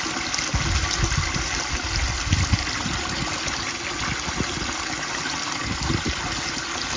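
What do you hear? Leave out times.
Steady rushing noise of flowing water.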